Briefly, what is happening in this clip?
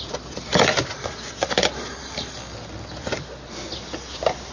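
Cardboard plant tray being handled.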